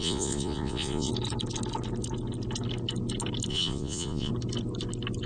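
A Frigidaire refrigerator's door water dispenser runs water into a glass to flush a new filter. It makes a faint steady hum with light scattered ticks and crackles.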